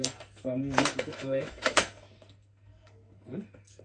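A person's voice making short vocal sounds for the first two seconds, with a few sharp clicks among them, then a quiet stretch and a brief vocal sound near the end.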